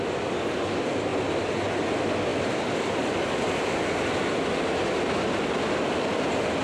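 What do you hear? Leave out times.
Loaded autorack freight cars rolling past on the rails with a steady rumble and clatter.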